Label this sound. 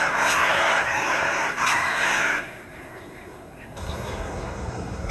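bird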